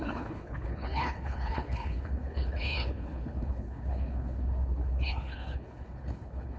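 Distant high-pitched shouts from players on the pitch, three short calls a couple of seconds apart, over a steady low rumble.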